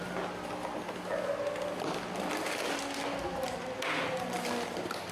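Cardboard Happy Meal boxes being pulled open and plastic-bagged toys handled: scattered sharp tears, crackles and knocks of paperboard and plastic.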